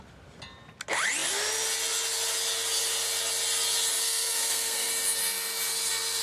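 Handheld circular saw spinning up about a second in and cutting upward through the end of a timber rafter, running steadily, then spinning down at the end.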